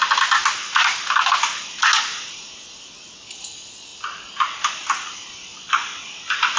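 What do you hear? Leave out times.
Computer keyboard typing: a few single sharp keystrokes.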